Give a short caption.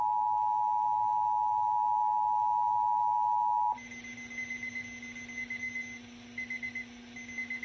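Emergency Alert System weekly test tones.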